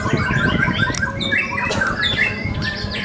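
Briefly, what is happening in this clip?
White-rumped shama singing a fast, varied stream of whistles, chirps and rising and falling notes, over a low background rumble.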